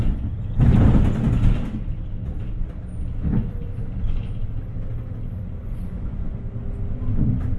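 City bus running, its engine and road rumble heard from inside the cabin. There is a loud burst of compressed-air hiss about half a second in.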